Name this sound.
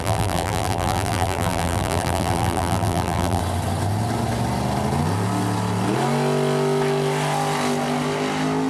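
race car engine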